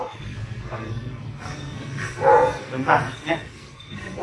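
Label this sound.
dog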